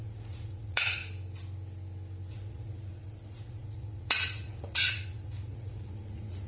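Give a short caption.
Sharp clinks of a metal utensil against a ceramic plate and the metal ring mould as grated cucumber is scraped off onto the salad.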